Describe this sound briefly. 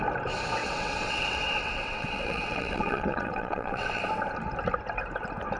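Scuba diver breathing through a regulator underwater.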